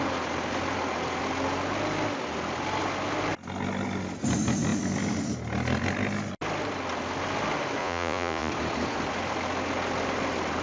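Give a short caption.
REO 6x6 army truck's engine idling steadily, heard from beneath the chassis by the rear axle.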